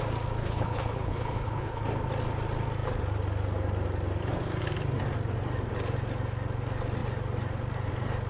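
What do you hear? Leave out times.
Motorcycle engine running steadily under way, heard from the bike.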